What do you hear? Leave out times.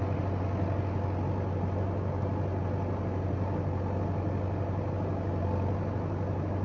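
Diesel engines of a JCB 3DX backhoe loader and a tractor running steadily, with a strong low hum while the backhoe loads soil into the tractor's trolley.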